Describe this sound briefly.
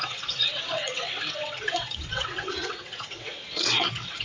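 Milk pouring from a carton into a plastic measuring jug, a faint, uneven trickling stream.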